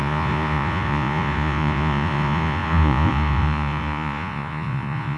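Motorcycle engine running steadily at low revs, with a steady hiss over it. It swells briefly about two and a half seconds in, then settles a little quieter.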